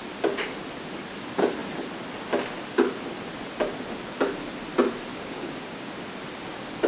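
Pen tip tapping and clicking against an interactive whiteboard while letters are written: about eight sharp, irregularly spaced clicks.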